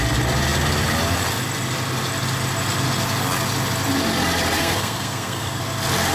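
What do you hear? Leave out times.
Tracked stump grinder's engine running hard as its cutting wheel grinds into a tree stump.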